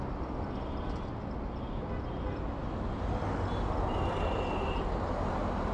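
Road traffic passing on a city road: a steady rumble of vehicles going by, with a short high beep a little after four seconds in.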